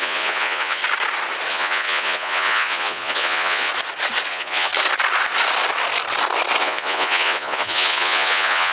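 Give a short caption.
Giant slalom skis carving turns on hard, icy snow: the edges make a continuous scraping hiss that swells and fades with each turn, broken by many short crackles as they chatter over the ice.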